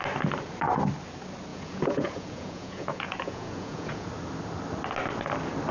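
Small flat screwdriver clicking and scraping against the metal collar of an Audi A8 D3 air strut, prying at the joint between the air spring bag and the shock. The clicks and light knocks come in about six short groups with quiet gaps between them.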